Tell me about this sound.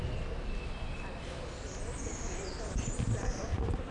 collab-20210224 ResidenciaRamonLlull Humans Transit Quiet Nice
Urban Ambience Recording at Residencia Ramon Llull, Barcelona, February 2021. Using a Zoom H-1 Recorder.
Transit, Nice, ResidenciaRamonLlull, Humans